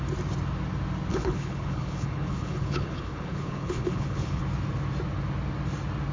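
A handful of light clicks and scrapes from fingers handling a paracord fishing lure and its line, the sharpest a little under one and a half seconds in, over a steady low hum.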